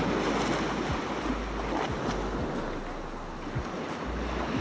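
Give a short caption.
Surf washing onto the beach as a steady rush that swells and ebbs.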